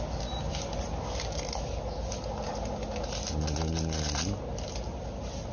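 Seasoning packet being squeezed and emptied into a pot of boiling instant noodles: light rustling and handling over a steady background. About three and a half seconds in comes a short low hum whose pitch rises as it ends.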